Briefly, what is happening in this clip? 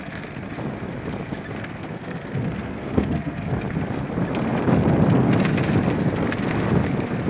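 Golf cart driving across grass, heard under wind noise on the microphone.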